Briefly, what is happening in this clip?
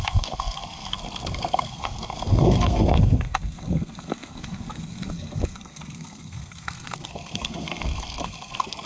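Water gurgling and sloshing around a GoPro camera in its waterproof housing as it moves underwater, with many small knocks against the housing.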